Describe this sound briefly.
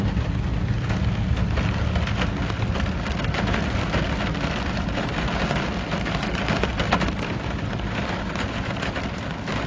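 Car engine and road noise heard from inside the cabin while driving in the rain, with raindrops hitting the car's glass and body.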